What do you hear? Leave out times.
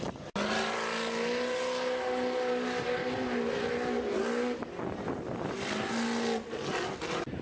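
Ultra4 off-road race car engines revving in bursts as the cars crawl over rocks, the pitch rising and falling with the throttle.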